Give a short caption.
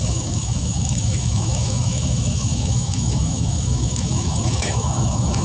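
Pork ribs sizzling on a wire grill grate over wood embers, a steady hiss broken by scattered sharp crackles and clicks.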